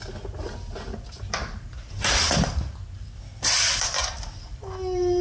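Fidget toys being handled and set down on a wooden floor: faint small clicks, then a sharp knock about two and a half seconds in and a rustle with a click a second later. Near the end, a child's short hum.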